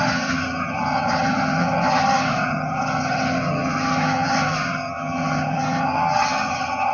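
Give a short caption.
Stihl backpack brush cutter engine running under load.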